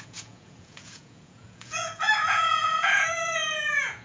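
A rooster crowing once. The crow starts about two seconds in, lasts a little over two seconds and drops in pitch at the end.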